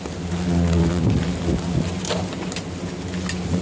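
Scattered rustles, knocks and splashes from a small wooden boat moving among water hyacinth, with water sloshing in its flooded hull. A steady low hum runs underneath and swells briefly about a second in.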